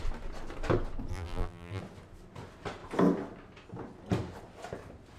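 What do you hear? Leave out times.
A few short voice-like sounds, such as brief exclamations or murmurs, in a small room.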